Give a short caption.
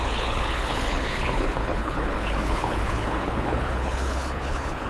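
Wind rushing over the microphone while riding along a city street, mixed with road and traffic noise.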